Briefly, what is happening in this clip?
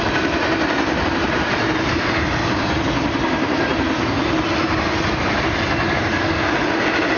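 Double-stack intermodal freight train's container cars rolling steadily past, the wheels rumbling on the rails under a steady low hum.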